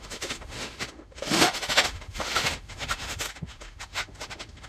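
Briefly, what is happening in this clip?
A microfibre cloth rubbing and wiping over car paint in irregular strokes.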